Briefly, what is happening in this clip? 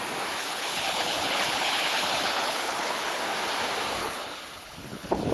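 Small surf breaking and washing up a sandy beach.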